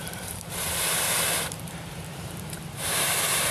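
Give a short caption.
A person blowing long breaths into a tinder bundle to bring a bow-drill ember to flame.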